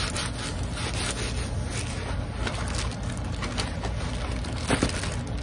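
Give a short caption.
Crinkling and rustling of a rolled diamond-painting canvas being handled, unrolled and smoothed flat by hand to get the crinkles out.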